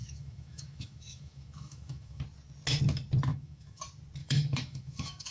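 Sheet-steel brackets holding the ferrite core halves of a CRT deflection yoke clicking and knocking against each other as they are handled and pressed together by hand. There is a handful of sharp knocks from about halfway through, over a low steady hum.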